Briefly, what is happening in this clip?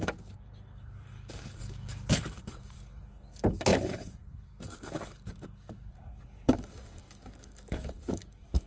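Irregular knocks, cracks and scrapes of hard pieces being handled and pried apart, some strokes loud and ringing briefly, over a steady low hum.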